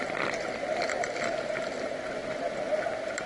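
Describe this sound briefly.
Bicycle rolling along asphalt: a steady hum of tyres and drivetrain with scattered light clicks and rattles.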